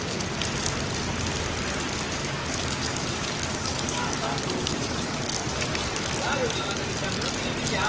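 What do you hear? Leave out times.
Steady rain on a wet city street, an even hiss with scattered small drips and clicks. Traffic and people's voices run underneath.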